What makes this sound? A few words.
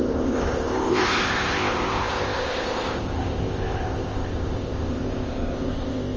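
car engine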